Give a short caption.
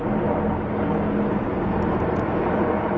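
A formation of Mi-28 attack helicopters flying past, with a loud, steady rumble of rotors and turbine engines.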